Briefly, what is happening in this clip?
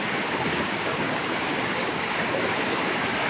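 Shallow, rocky river rushing over stones.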